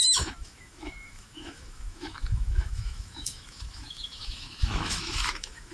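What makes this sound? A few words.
horse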